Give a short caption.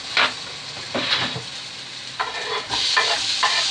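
Food frying in a pan on a gas hob, with sharp scrapes and clicks of a utensil stirring in the pan.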